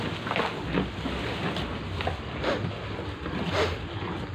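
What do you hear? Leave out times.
Cattle eating fresh-cut grass at a trough: irregular rustling of the grass with occasional sharper crunches and snaps.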